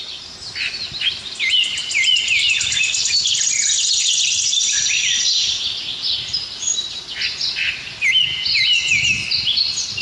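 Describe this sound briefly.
Many small birds chirping and twittering at once, a dense chorus of short overlapping calls.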